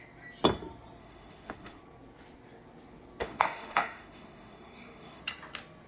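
Metal spoon knocking and clinking against a stainless saucepan and plate while grits are served. About seven sharp clinks: the loudest about a second in, a quick cluster around the middle, and two more near the end.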